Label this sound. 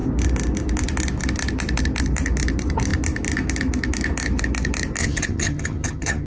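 glass tapping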